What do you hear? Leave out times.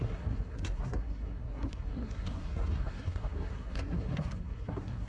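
Steady low wind rumble on the microphone and water lapping against the hull of a small inflatable boat, with scattered small knocks and clicks of fishing tackle.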